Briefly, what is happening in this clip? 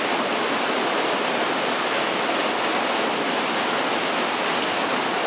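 Waterfall cascading down through a narrow rock fissure into churning pools: a steady, even rush of falling water.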